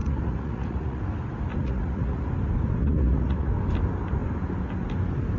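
Outdoor background: a steady, uneven low rumble with a louder swell about two and a half seconds in, and a few faint clicks.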